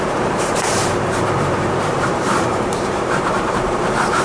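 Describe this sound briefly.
Ballpoint pen scribbling on sketchbook paper, a run of quick scratchy strokes as dark lines are laid down.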